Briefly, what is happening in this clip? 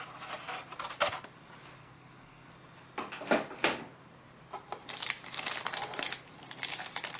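Clear plastic wrapping crinkling as hands handle it and pull it off a boxed popcorn bucket.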